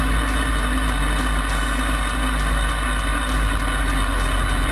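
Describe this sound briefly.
Yamaha Banshee ATV's big-bore 421 twin-cylinder two-stroke engine running at fairly steady revs, with a heavy low rumble.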